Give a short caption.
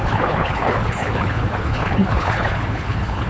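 Small waves lapping gently at the shore, a soft steady wash of water with light splashes.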